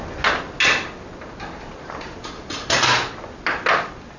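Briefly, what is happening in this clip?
Stick welding arc on a steel pipe.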